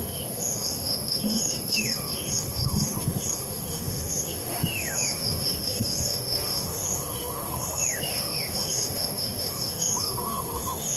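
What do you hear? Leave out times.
Tropical forest insects chirping in repeated pulsed trains over a steady high-pitched insect drone.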